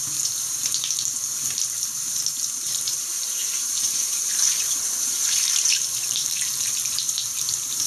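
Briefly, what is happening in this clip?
Bathroom tap running steadily into a washbasin, the stream splashing over a burnt shoe as hands rinse and turn it, with scattered small knocks and clicks throughout.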